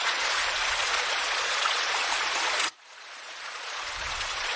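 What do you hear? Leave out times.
Small stream tumbling over a low rocky cascade into a shallow pool: steady rushing, splashing water.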